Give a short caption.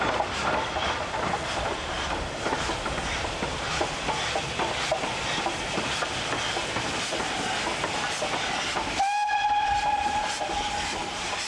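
Steam locomotive working along, with a steady, rapid rhythm of exhaust beats.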